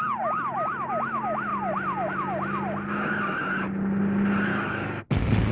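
A siren sweeping rapidly up and down in pitch, about four times a second, over a low steady hum, then changing to a wavering tone. It cuts off abruptly near the end, and a sudden loud noisy burst follows.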